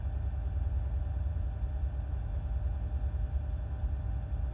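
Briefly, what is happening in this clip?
Steady low rumble with a constant machinery hum from a moored tanker's running plant.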